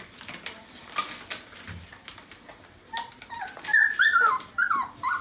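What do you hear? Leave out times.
24-day-old Entlebucher puppies whimpering.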